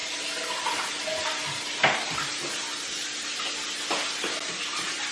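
A steady hiss like running water, with a couple of light knocks about two and four seconds in.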